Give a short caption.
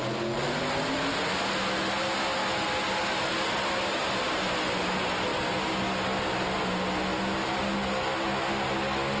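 Modified pulling tractor's engine running at full throttle under load while dragging the sled.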